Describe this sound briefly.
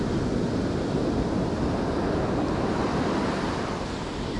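Ocean surf washing onto a beach, a steady dense wash of noise, with wind blowing across the microphone.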